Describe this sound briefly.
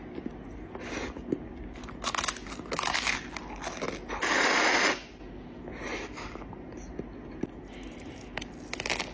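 Close-up eating sounds: wet licking and smacking on a cream-topped wafer cone and crunching bites of the crisp cone, in irregular clicks and crackles.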